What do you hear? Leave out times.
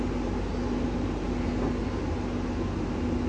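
Steady running noise inside a moving Palembang LRT car: an even rumble with a constant hum over it.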